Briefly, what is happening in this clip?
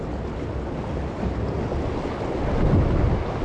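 Sea waves washing and breaking against shore rocks, with wind buffeting the microphone. The surf swells and falls irregularly.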